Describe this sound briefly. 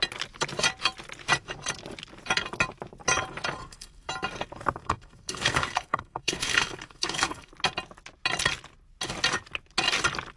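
Metal pry bar jabbing and levering among loose rubble stones.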